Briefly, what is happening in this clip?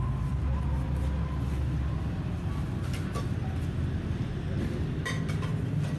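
Street food stall ambience.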